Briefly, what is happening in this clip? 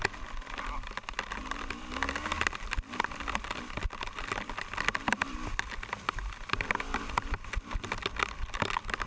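Off-road motorcycle engine revving up and down as the bike is ridden along a rough trail, with frequent sharp knocks and rattles from the bike over roots and rocks.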